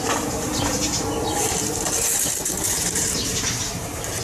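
Newborn kittens shuffling and nursing against their mother on a towel in a cardboard box: soft rustling and scratching, with a brief burst of crisp rustling about two seconds in.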